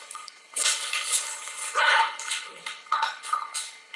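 Barbet puppies eating kibble from a stainless steel bowl: crunching and clatter against the bowl, with one short, sharp bark about two seconds in.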